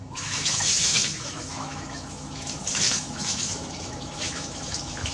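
Hose water splashing and pouring as a baby monkey is washed by hand, spattering onto a plastic stool and wet tile floor. It starts about half a second in and keeps changing with each scoop and pour.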